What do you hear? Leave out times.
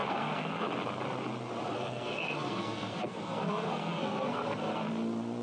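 An early-1930s car's engine running steadily as it drives, heard through the hiss of a worn old film soundtrack.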